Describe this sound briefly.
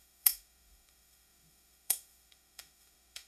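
Clear plastic packaging of a honeycomb box clicking and snapping sharply as it is handled and pried at: a few separate snaps.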